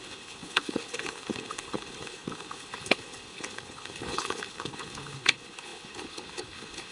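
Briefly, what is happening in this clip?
Steady rain falling on the woods, a soft hiss with scattered, irregular sharp taps of drops striking close by.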